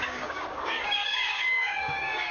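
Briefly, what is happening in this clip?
A large flock of White Silkie bantam chickens clucking and calling over one another without pause, with a few drawn-out crows among the calls.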